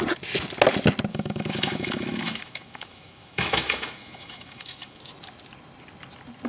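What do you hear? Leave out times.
Handling noise.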